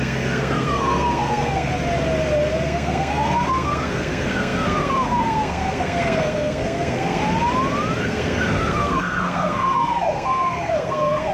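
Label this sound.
siren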